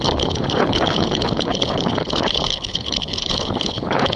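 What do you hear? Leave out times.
Mountain bike ridden fast over bumpy grass, heard from a camera mounted on the bike: a continuous rattling and rapid clicking from the bike as it jolts over the ground.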